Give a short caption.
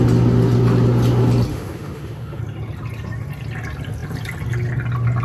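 COMFEE portable countertop dishwasher running.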